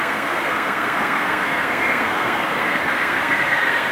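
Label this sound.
jet engine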